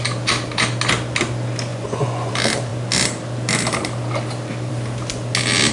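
Threaded clamp ring of a water-cooling compression fitting being screwed by hand onto a PVC tube at a CPU waterblock nozzle: small irregular clicks with a few short scraping rasps as the threads turn.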